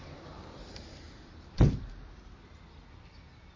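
A hinged, carpeted storage hatch lid in a jon boat's front deck dropping shut: one loud thump about one and a half seconds in.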